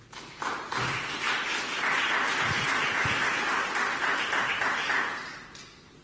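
Audience applause that starts about half a second in, builds, and fades out about a second before the end.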